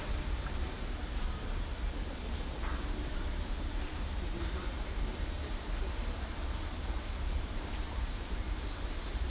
cologne, ebertplatz, ubahnstsation, fahrt zum hbf - koeln, nord, ebertplatz, ubahnstation, abends
soundmap: köln/ nrw
gang von eingang platz über rolltreppe zu bahngleis der u-bahnstation - bis einfahrt bahn, abends
project: social ambiences/ listen to the people - in & outdoor nearfield recordings